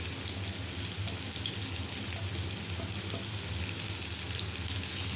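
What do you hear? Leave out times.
Sliced garlic and shallots sizzling steadily in hot oil in a frying pan, with a few faint clicks as red bird's eye chilies are tipped in.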